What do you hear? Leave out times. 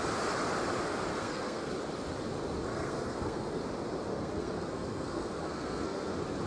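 Storm surf breaking and washing up a sandy beach in repeated surges, with strong wind buffeting the microphone.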